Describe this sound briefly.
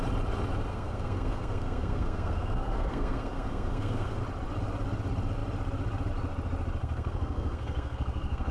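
Royal Enfield Himalayan's single-cylinder engine running at a steady road pace, its note rising and falling slightly as the bike rides along.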